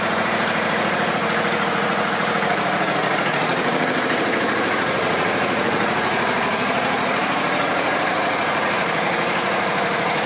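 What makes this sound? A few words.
motorcycle engine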